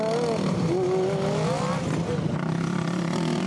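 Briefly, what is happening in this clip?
Several racing ride-on lawn mower engines running hard, their pitches rising and falling as the mowers accelerate and ease off through the corners, with one steadier low engine note under the others.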